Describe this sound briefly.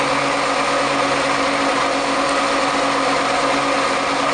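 Yamaha 60 hp two-stroke outboard motor running under way at speed, over the rush of wind and the wake.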